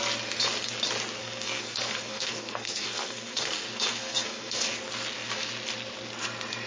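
Rice noodles and vegetables sizzling in a hot wok as a spatula stirs and tosses them, with a steady hiss and frequent sharp scrapes and clicks of the spatula against the pan.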